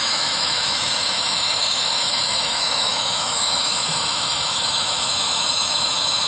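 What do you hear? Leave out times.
Hand-held gas torch flame hissing steadily as it heats copper refrigerant lines at a condenser's brass service valves, warming the joints for sweating (soldering).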